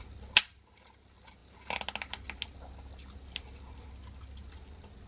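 A small plastic ketchup-and-mustard condiment packet snapped open with one sharp crack about half a second in. Then a quick run of crackling clicks as the plastic is bent and squeezed, and one more click a second later.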